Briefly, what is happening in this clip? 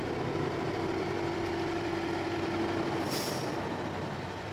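Heavy farm tractor diesel engines running and working in deep mud.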